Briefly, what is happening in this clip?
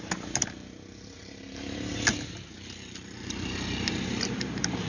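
Sharp clicks, taps and scrapes of a screwdriver working against the plastic housing of a steering column's turn-signal and wiper switch as it is pried loose.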